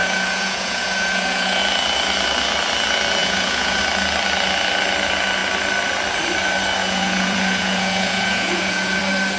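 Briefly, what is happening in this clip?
Corded electric rotary polisher running steadily, its pad buffing car paint with polishing compound.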